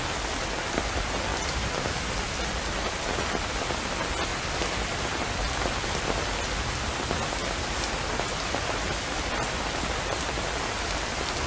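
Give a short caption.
Steady rainfall: an even, unbroken hiss of raindrops.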